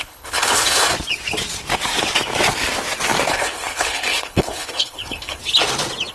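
Young Rhode Island Red chicks peeping in short high calls, in little runs, over the rustling of sheets being handled and laid on the brooder tray. A sharp knock near the end.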